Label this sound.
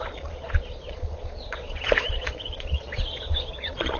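duckling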